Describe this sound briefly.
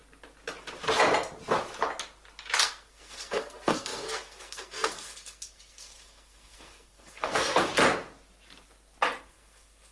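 Dresser drawer slid open and shut, with things handled inside it.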